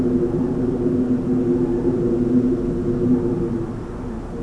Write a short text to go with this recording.
Wind blowing in a resonant space (inside the entrance hall of a building with metal doors). Recording with a Blue line AKG MS stereo setup into a Zoom H4n.